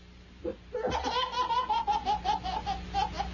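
A brief bit of laughter at the very start, then after a short lull a baby belly-laughing in a quick, even run of breathy bursts, about four or five a second, from a little over half a second in.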